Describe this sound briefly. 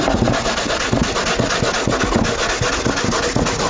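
Coarse 80-grit sandpaper rubbed back and forth by hand over the fiberglassed, resin-coated balsa aileron of a model airplane wing, sanding down the final coat of resin. A steady dry scratching of rapid strokes without a break.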